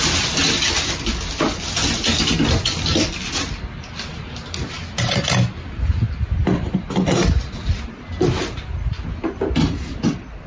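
Hard objects being handled: rustling and clinking at first, then a series of separate sharp knocks and clunks, the loudest about six and a half seconds in.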